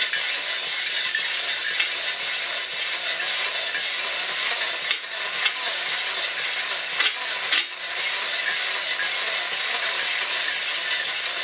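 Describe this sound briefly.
Electric drill spinning a flexible-shaft stone cylinder hone inside the cylinder bore of a Briggs & Stratton 14.5 HP OHV engine, the stones grinding steadily against the fluid-wetted cylinder wall. The drill is running a little faster than ideal for honing.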